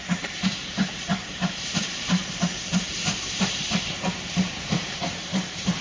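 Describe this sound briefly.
Steam locomotive working with a train: rapid, regular exhaust beats over a steady steam hiss.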